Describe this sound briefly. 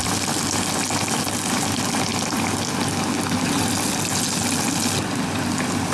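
Masala vadai deep-frying in hot groundnut oil in a steel kadai: a steady sizzling hiss with many small crackles as the oil bubbles around the fritters.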